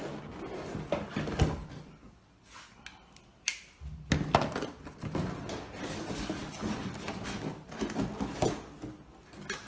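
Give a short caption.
Cardboard box being handled and unpacked: irregular rustling, scraping and knocking of cardboard and packing inserts.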